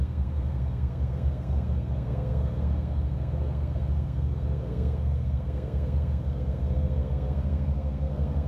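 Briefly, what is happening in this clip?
A ferry's engines running with a steady, loud low drone while the boat is under way.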